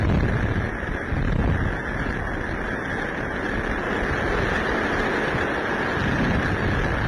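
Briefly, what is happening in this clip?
Violent storm wind from a small passing tornado buffeting a security camera's microphone.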